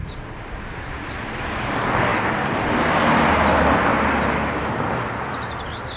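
A car driving past on a street: tyre and engine noise swells to a peak about three and a half seconds in, then fades away.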